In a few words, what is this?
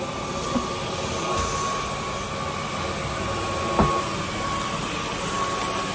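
vacuum cleaner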